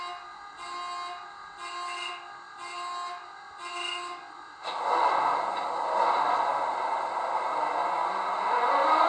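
Model Class 66 locomotive's DCC sound decoder playing through small speakers: five short beeps about one a second, then at about five seconds a sudden, louder rush that carries on, with a rising whine near the end, as the simulated diesel engine starts up.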